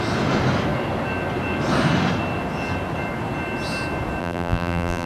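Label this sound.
freight train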